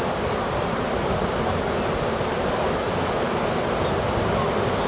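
Heavy hurricane-driven surf breaking and washing over the shallows in a steady, unbroken rush of white water.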